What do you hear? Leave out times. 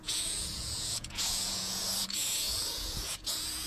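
Aerosol spray paint can hissing as it lays down a line, in long strokes broken by many brief stops where the nozzle is released.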